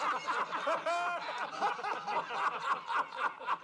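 A group of men laughing together, several voices overlapping.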